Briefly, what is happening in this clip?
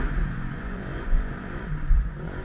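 Four-stroke dirt bike engine revving up and down as the bike is ridden hard over a rough dirt track, heard from a helmet-mounted camera. Frequent sharp knocks and clatter come from the bike over bumps.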